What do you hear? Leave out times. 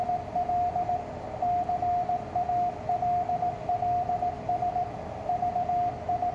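Morse code (CW) on an amateur radio receiver: a single steady tone keyed on and off in dots and dashes, with short pauses between words, over a steady hiss of band noise. It is the ARRL bulletin being sent in Morse.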